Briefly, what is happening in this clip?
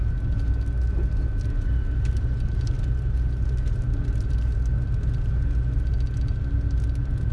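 Steady low rumble of a high-speed train at cruising speed, heard from inside the passenger car, with a constant high tone running through it.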